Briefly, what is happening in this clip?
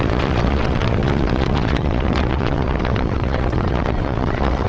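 ATV engine running steadily under way on a sandy track, largely covered by heavy wind rumble on the microphone.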